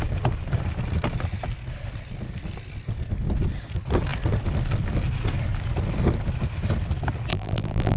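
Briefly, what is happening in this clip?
Mountain bike ridden along rough dirt singletrack, with wind buffeting the action camera's microphone as a steady low rumble and frequent clicks and rattles from the bike jolting over the ground.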